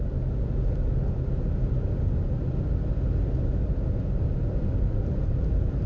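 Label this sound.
car engine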